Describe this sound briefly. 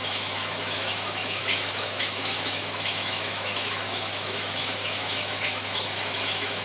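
Water running and splashing steadily in a fish tank's circulation, with small scattered ticks and a constant low hum underneath.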